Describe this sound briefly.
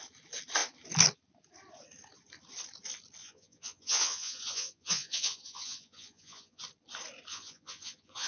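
Apples being peeled by hand with a blade: irregular crisp scraping and crunching strokes as the skin is pared off.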